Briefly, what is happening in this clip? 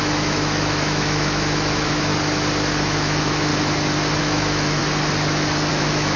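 Steady electrical mains hum over a constant hiss: the background noise of an old recording, with no distinct work sounds.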